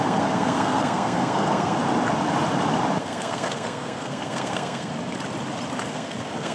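Rushing water of a small waterfall and rapids, a steady rush that drops suddenly to a softer level about three seconds in.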